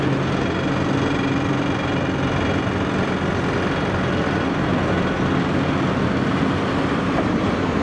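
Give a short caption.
Caterpillar 6015B hydraulic mining excavator's diesel engine and hydraulic pumps running under load as it digs, swings and dumps dirt, a steady heavy machine noise with whining tones.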